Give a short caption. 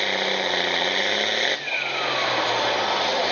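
John Deere farm tractor's diesel engine running hard under full load, pulling a weight sled and pouring black smoke.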